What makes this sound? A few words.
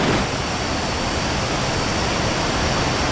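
rushing noise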